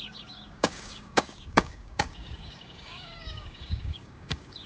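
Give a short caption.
Sharp blows of a short-handled hand tool striking the ground.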